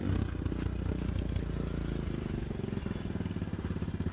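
ATV engine running while being ridden, then easing off near the end into a slower, evenly pulsing beat as it comes toward idle.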